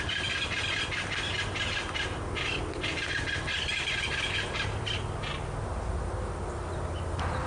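Plain chachalacas calling, a noisy chorus of rapid, harsh, repeated calls that dies away a little over halfway through, leaving a steady outdoor hiss with a low hum beneath.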